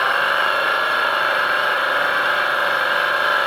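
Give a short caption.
Radio-controlled scale model Kenworth 850 logging truck driving under a heavy log load: a steady whine from its electric drive motor and gearbox, wavering slightly in pitch.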